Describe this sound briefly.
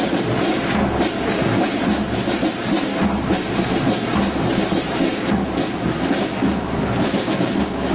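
Marching band's snare drums and bass drum beating a marching cadence as the band passes, a dense rhythmic clatter of drum strokes.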